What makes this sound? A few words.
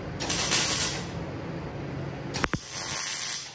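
arc welder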